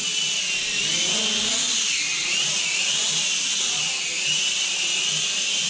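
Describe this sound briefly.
MakeTheOne M2 (Mould King Super-F) mini quadcopter in flight, its small motors and propellers giving a high-pitched whine that wavers up and down in pitch as the throttle changes.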